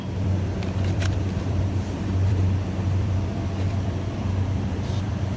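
A steady low hum of store machinery, with a few faint light clicks of plastic packaging being handled.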